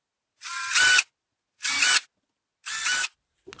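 Cordless drill with a fine bit drilling component holes through an etched copper circuit board: three short runs of the motor, each about half a second with a high whine, separated by silent pauses.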